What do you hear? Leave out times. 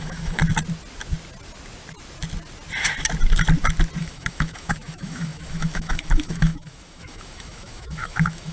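Underwater camera housing on a sandy seabed picking up scattered clicks, knocks and scrapes.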